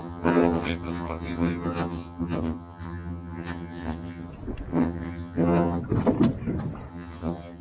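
A fishing reel being wound in against a hooked fish, its mechanism clicking, with scattered knocks and low voices in the boat.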